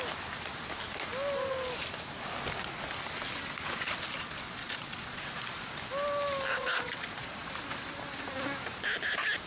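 Insects buzzing steadily, with a few short calls that rise and fall in pitch and several sharp clicks, the loudest about a second and two and a half seconds in; a brief rustling near the end.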